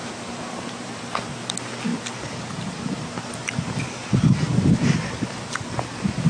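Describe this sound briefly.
Wind buffeting a phone's microphone.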